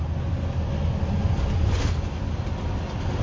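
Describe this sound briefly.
Semi truck at highway speed, heard from inside the cab: a steady low engine drone with road and tyre noise.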